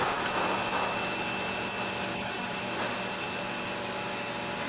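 Steady whirring hum of a large-format robotic-arm 3D printer extruding a bead of plastic. A thin high whine in the hum stops about halfway through, and there is one short sharp noise near the end.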